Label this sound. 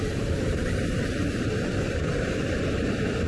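train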